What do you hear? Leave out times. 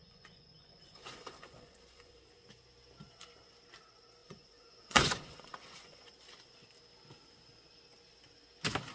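Long knife chopping into the stalk of a green banana bunch.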